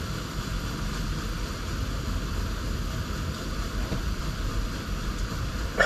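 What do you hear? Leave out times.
Steady low rushing noise.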